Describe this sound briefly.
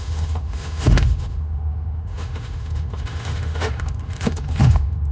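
Groceries loaded into a car's rear cargo area: plastic-wrapped packages rustle and crinkle, and three loud thumps come as packages are dropped onto the rubber cargo mat, with a steady low rumble of wind or traffic underneath.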